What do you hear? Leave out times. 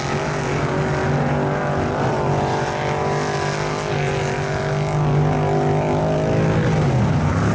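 Lifted square-body Chevy mud trucks on big tractor tyres running hard through a mud bog, their engines revving up and down in pitch while the tyres throw mud and water.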